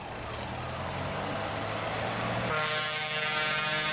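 A heavy vehicle engine running as it passes close by, then nearly three seconds in a fire engine's horn sounds one long, steady blast lasting about two seconds.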